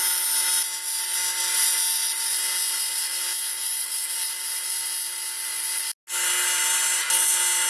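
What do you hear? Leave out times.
TIG welding arc on an aluminium cylinder head, a steady hiss with a constant hum under it, welding up cracks in a combustion chamber.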